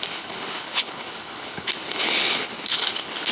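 Cardboard product sleeve being handled and turned over in the hands: faint, scattered rustles and small crinkling clicks, a few sharper ones near the end.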